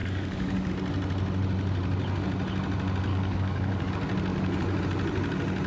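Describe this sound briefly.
Single-cylinder diesel engine of a Kubota two-wheel walking tractor running steadily under load, pulling a trailer with two riders through wet paddy mud.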